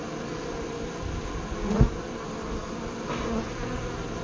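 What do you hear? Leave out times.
Honeybees buzzing steadily as they fly in and out at the hive entrance close to the microphone.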